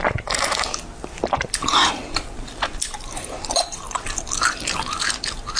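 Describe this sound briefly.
Crunching bites and chewing of frozen sweets, many sharp crunches in quick succession throughout.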